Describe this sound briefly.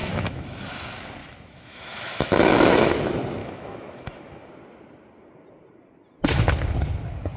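Fireworks.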